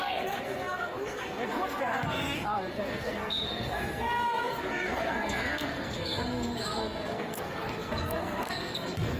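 A basketball bouncing on a gym's hardwood floor a few times, with shouts and chatter from players and spectators.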